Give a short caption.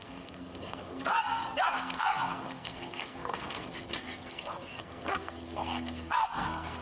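Small dogs barking while they play.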